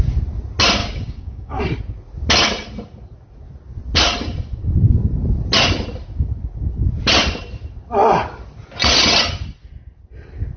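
Weight plates on a loaded barbell knocking on the concrete floor six times, about once every one and a half seconds, as each deadlift rep touches down. Each knock has a short metallic clink.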